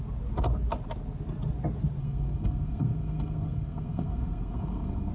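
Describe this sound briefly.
Inside a moving car.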